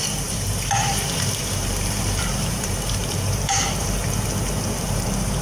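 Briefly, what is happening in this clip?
Sauce-coated chicken wings frying in a nonstick pan, a faint steady sizzle. Tongs turning the wings click against the pan a few times.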